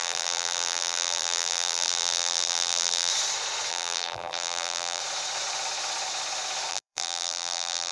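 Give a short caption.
Vertical band saw mill running steadily while its blade rips lengthwise through a log, a loud, steady high-pitched hiss.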